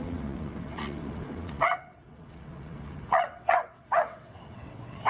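A dog barking five times in short, sharp barks: one about one and a half seconds in, three in quick succession a little later, and one more near the end.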